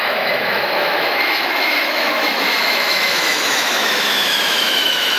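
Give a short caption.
Boeing 747 jet engines on final approach, passing low overhead.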